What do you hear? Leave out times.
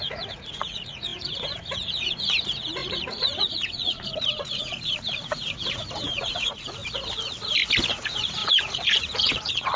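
A brood of chicks, chicken and pheasant chicks together, peeping constantly in short, high, falling chirps. Mixed in are a hen's occasional clucks and sharp pecking clicks and rustles at the feed bag.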